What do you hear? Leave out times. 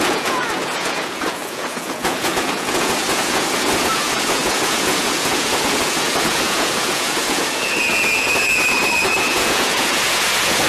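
New Year fireworks going off.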